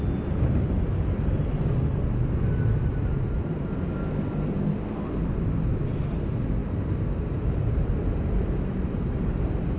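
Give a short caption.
Steady rumble of city-street road traffic, including double-decker buses.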